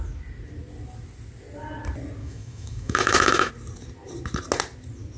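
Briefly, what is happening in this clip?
Small plastic toy kitchen pieces handled and set down on a table.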